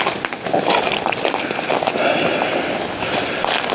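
Footsteps crunching through dry leaves and twigs: irregular crackles and snaps with light rustling.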